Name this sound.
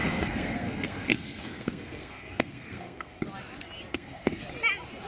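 fireworks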